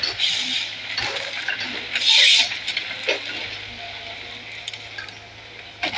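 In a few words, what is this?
footsteps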